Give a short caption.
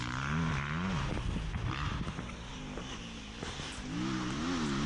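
Enduro dirt-bike engines revving hard as the bikes ride past, the pitch climbing and dropping again and again with throttle and gear changes. The sound swells as each bike nears and fades as it goes by.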